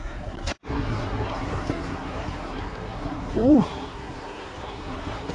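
Sea swell washing over a low rock ledge, with wind buffeting the microphone; the sound drops out for a moment about half a second in. A short exclamation of "oh" about three and a half seconds in is the loudest moment.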